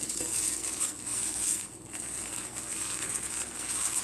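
Tissue paper rustling and crinkling faintly as it is rolled up by hand.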